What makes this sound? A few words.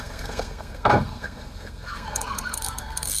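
fishing reel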